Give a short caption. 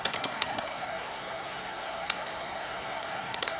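Steady whir and hum of a server's cooling fans, with scattered keystrokes on an IBM computer keyboard.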